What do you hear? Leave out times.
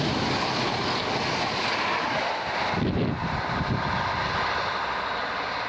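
A Chiltern Railways diesel multiple unit approaches and passes through the station at speed.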